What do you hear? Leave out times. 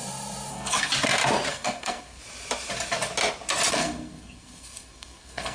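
Electric pottery wheel motor running with a steady hum.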